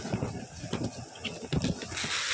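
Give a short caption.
Handling noise close to a phone's microphone: scattered knocks and clicks.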